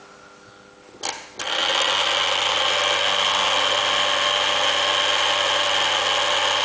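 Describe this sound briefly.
A few sharp clicks.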